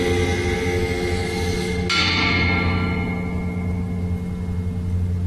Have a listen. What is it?
Sound effects > Other
Bowing metal stairs with cello bow 5
atmospheric, eerie, effect, fx, horror